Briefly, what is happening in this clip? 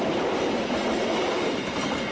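A diesel-hauled passenger train passes close by.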